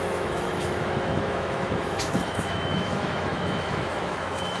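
Steady low droning hum and rumble from a large HMM Nuri-class container ship's engines and machinery as it passes, with a faint high whine in the middle.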